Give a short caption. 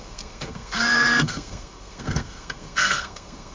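Small electric motor of an automatic smartphone holder whirring in four short bursts as its clamping arms open and close around the phone.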